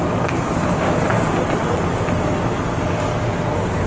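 Wheels of a rolling suitcase running over sidewalk paving slabs: a steady rumble with a few faint clicks.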